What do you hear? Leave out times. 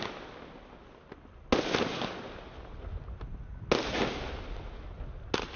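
Brothers Pyrotechnics 'Glittering Heights' 25-shot combination roman candle cake firing.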